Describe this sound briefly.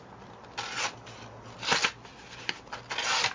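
Sheet of printer paper rustling as it is handled and sliced with a Lansky folding knife, in repeated short strokes with a few longer cuts. The blade snags and tears the paper more than it cuts, the sign of a factory edge that is not very sharp.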